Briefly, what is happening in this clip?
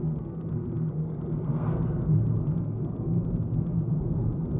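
A car's engine and tyre noise heard from inside the cabin while driving a winding road.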